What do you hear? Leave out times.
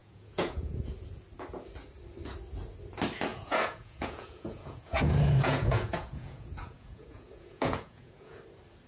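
Scattered taps and knocks of a paint-covered balloon being handled and dabbed onto a canvas on a table.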